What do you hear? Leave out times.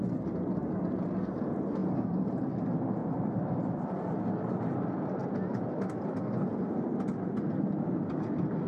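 Ride-on miniature railway train running along its track: a steady rumble of wheels on the rails.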